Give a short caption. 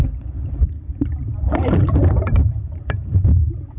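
Muffled underwater sound through a waterproof camera housing: a dense, steady low rumble of moving water.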